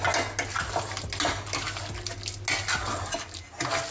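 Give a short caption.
Thick koottu curry being stirred in a stainless steel pot.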